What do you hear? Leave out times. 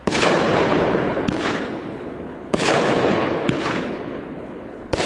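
A 200-gram, 12-shot fan-cake firework firing a series of shots.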